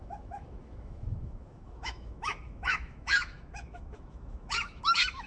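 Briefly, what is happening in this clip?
Puppies whimpering and yipping: many short, high-pitched cries in irregular clusters, some rapid runs of yips.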